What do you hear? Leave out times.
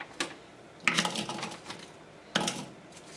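Irregular crinkling and clicks from a plastic bag of raw shrimp being handled.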